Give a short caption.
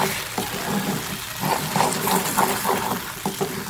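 Ground masala paste sizzling in a hot kadai while a flat spatula scrapes and stirs it around the pan, the paste being fried down until dry.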